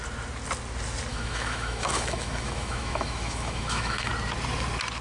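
Honeybees buzzing steadily around a stacked wooden box hive, with a few sharp knocks of wood being handled.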